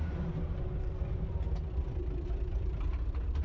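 UTB 445 tractor's diesel engine running steadily, heard from inside the cab, with a few sharp clicks and rattles near the end.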